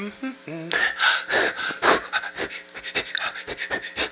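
A vocal performer's voice: a few short sung notes, then loud breaths and quick, even panting strokes, a breathed rhythm of walking.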